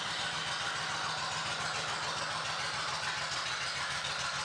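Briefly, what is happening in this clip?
A few clicks.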